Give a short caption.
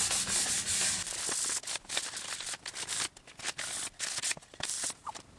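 A wooden block being hand-sanded with fine sandpaper.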